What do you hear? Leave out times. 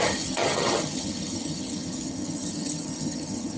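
Metal clanks of a flat tava pan and steel batter bowl knocking on a gas stove: four sharp knocks.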